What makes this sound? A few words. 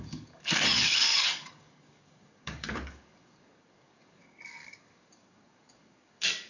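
cordless drill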